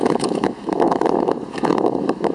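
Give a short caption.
Wind buffeting the camera microphone: a loud, gusting rumble that rises and falls unevenly.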